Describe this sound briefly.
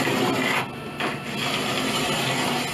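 Irregular scraping and rubbing on the wood of a piano soundboard, in short uneven strokes with brief pauses.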